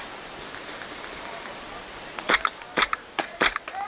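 WE G17 gas-blowback airsoft pistol firing three shots about half a second apart, each sharp pop followed by softer clicks, starting a little past halfway.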